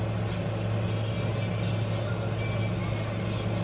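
A steady low hum over a constant hiss of background noise, unchanging throughout.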